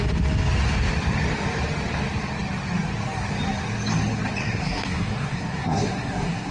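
Garbage truck's diesel engine running as the truck pulls away, loudest in the first second and then settling to a lower rumble, with a few brief sharp sounds about four and six seconds in.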